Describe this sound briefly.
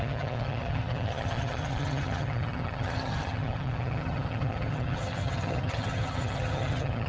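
Kubota compact tractor's diesel engine idling steadily, with a low, even hum.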